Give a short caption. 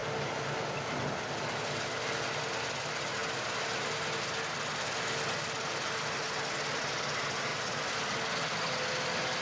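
Claas Lexion 760 combine harvester running under load as it cuts and threshes barley: a steady heavy engine drone with a constant whine.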